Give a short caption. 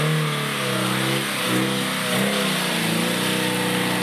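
Lada Niva's engine revving up and down over and over under load.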